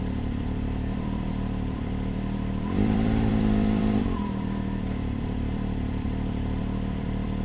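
Can-Am Maverick X3 DS Turbo's turbocharged three-cylinder engine idling, with a short run-up in revs about two and a half seconds in and another near the end. The throttle is blipped to just over 2,000 rpm to find where the newly fitted P-Drive primary clutch starts to grab.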